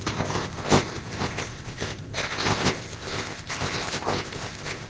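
Clear cellophane gift-basket bag crinkling irregularly as hands press and tuck it around the basket.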